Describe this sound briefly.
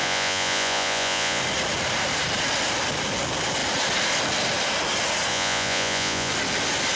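Class 66 diesel locomotive passing at speed with a long freight train of box wagons.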